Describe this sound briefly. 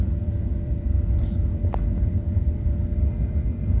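Steady low hum and rumble of a BMW F30's climate-control blower running, heard inside the cabin.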